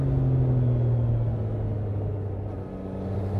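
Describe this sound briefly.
Triumph Trident 660's inline three-cylinder engine under way.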